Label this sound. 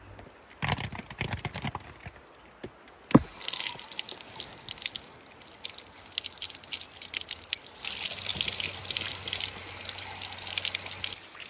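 water tap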